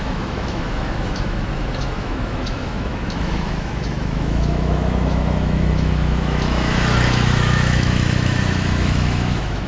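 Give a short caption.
City street traffic noise.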